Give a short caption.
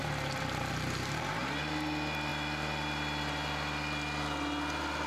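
Yamaha 90 hp four-stroke outboard engine running out of the water on a garden-hose flush attachment.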